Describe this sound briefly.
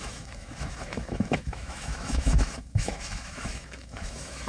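A soaked, soapy sponge being squeezed and pressed.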